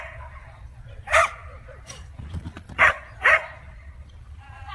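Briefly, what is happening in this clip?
A dog barking in short, sharp bursts, in irregular clusters.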